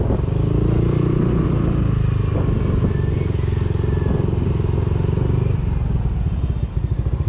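Yamaha scooter engine running as it rolls slowly along a street, then dropping to a pulsing idle about six and a half seconds in as the scooter comes to a stop.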